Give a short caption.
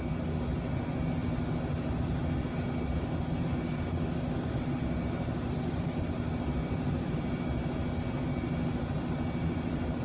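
Steady machinery hum with a constant low tone and a rumble beneath it, unchanging throughout.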